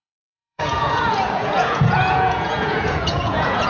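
Basketball being bounced on a hardwood gym floor, one clear thump about two seconds in, over the voices of the crowd and bench. Sound begins a moment in.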